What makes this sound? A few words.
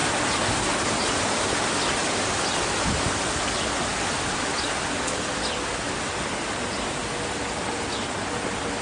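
fountain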